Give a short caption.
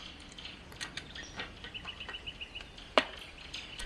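A spanner tightening a split bolt that clamps steel electric fence wires.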